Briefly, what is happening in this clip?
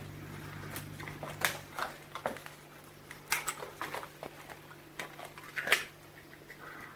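Scattered clicks and knocks of kitchen handling as a plastic milk bottle and a blender beaker are picked up and set down on a steel worktop, over a steady low hum.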